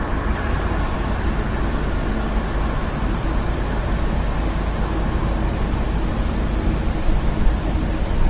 Viseu, fifth floor H06.30